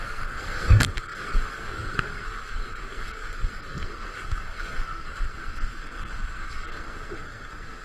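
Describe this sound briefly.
Whitewater rapids rushing and splashing around a kayak, with paddle strokes and waves breaking close by.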